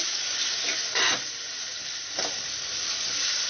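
Chopped vegetables sizzling as they fry in a metal kadhai, with a steel spoon scraping against the pan as they are stirred; a few separate scrapes, the loudest about a second in.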